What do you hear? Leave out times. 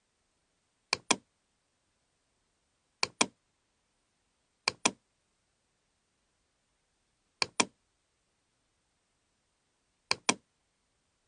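Computer mouse clicks.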